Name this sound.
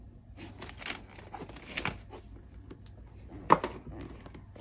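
tissue paper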